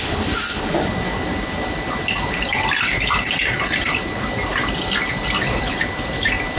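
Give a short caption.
Kitchen clatter of a spoon, pot and dishes being handled.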